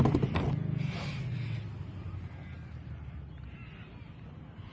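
A quick run of sharp knocks against the plastic kayak hull, then a short rustle, as the just-landed salmon is handled. Behind them a steady boat engine hum fades out about two seconds in.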